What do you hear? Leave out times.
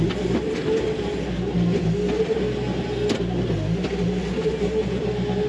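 Bobcat T300 compact track loader's diesel engine running hard as it grades the trail close by, with a steady engine note.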